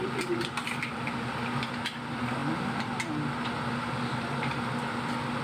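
Spatula stirring mussels and shrimp in a pan, the shells clacking against the pan and each other in scattered clicks, over a steady electrical hum.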